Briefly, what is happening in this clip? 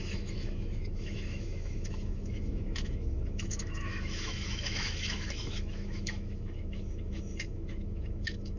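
A person biting into a fish taco and chewing it.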